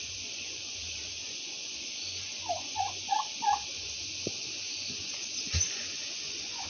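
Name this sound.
turkey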